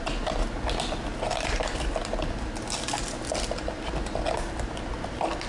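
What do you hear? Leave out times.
Trading-card box and packs being opened by hand: irregular tearing and crinkling of packaging, with scattered small clicks and taps as the cards are handled.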